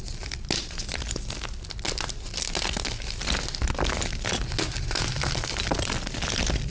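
Blocks of gym chalk crushed and crumbled by hand: dry crunching and crackling, with several sharper snaps as pieces break apart, the loudest about half a second in and again around three and a half, four and a half and five and a half seconds in.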